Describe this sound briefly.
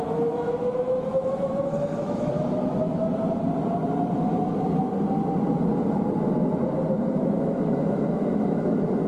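JR 681 series electric train pulling away and accelerating along the platform.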